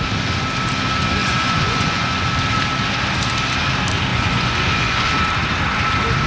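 John Deere combine running steadily while harvesting soybeans as it passes close by: a constant engine and machinery drone with a low rumble and a thin steady whine above it.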